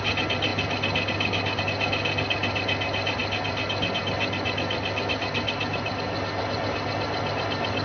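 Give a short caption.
Metal lathe running with its cutting tool taking a light cut on the outside of a Snider Enfield rifle barrel's flared, damaged muzzle: a steady hum with a fast, even chatter from the cut.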